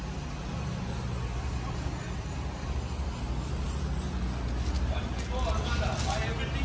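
Steady low machinery rumble filling a large produce warehouse, with faint voices in the middle; the sound drops away sharply just before the end.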